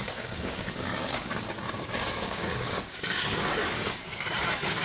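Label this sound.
electric arc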